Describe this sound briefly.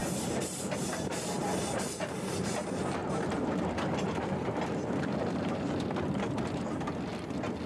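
Small 15-inch gauge steam locomotive running with a train, its exhaust beats coming as a steady rhythm of pulses, over the clatter of carriage wheels on the rails, heard from a riding carriage.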